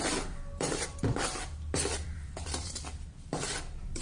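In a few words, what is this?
spoon scraping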